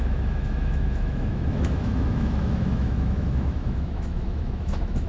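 Strong wind buffeting the microphone in the cockpit of a sailing yacht motoring through 30–40 knot gusts: a steady, heavy low rumble with a few faint clicks.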